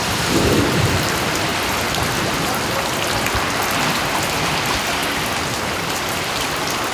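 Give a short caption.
Heavy rain falling steadily in a thunderstorm.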